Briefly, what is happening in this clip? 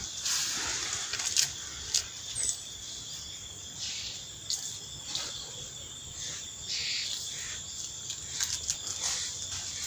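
Outdoor forest ambience.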